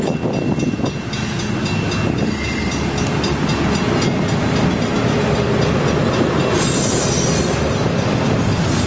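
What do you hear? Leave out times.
Double-stack intermodal container train passing at close range: a steady rumble and clatter of steel wheels on rail.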